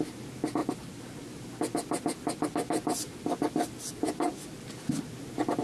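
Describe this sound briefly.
Pencil sketching on paper: clusters of quick, short scratching strokes, broken by brief pauses.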